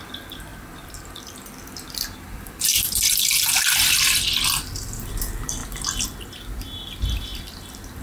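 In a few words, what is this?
pouring water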